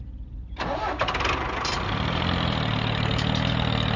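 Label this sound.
tractor engine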